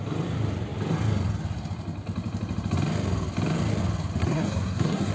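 Hero Passion Pro i3s motorcycle's single-cylinder air-cooled four-stroke engine idling steadily just after a kick start, running on its newly replaced spark plug lead.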